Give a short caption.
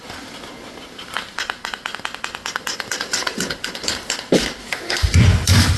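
Light clicks and taps.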